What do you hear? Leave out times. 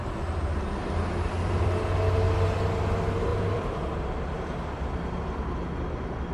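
Dense road traffic, a continuous wash of passing vehicles and tyre noise.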